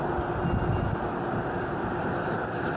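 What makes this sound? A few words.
wind noise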